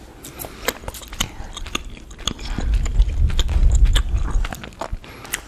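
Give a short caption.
Close-miked chewing and wet mouth clicks of people eating candy, in many short, irregular smacks.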